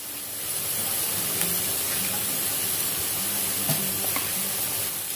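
Chopped onion frying in oil in a stainless steel kadhai, a steady sizzle that grows a little about half a second in, as a ground masala paste is added and worked in with a wooden spatula.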